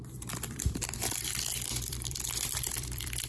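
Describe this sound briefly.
Plastic trading-card pack wrapper crinkling and tearing as it is pulled open.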